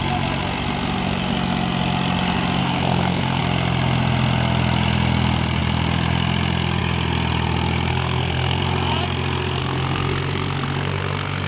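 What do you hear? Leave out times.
Massey Ferguson 240 tractor's three-cylinder diesel engine running steadily while pulling a loaded trailer through soft mud.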